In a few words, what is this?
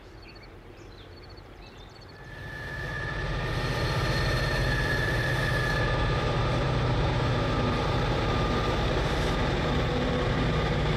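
freight train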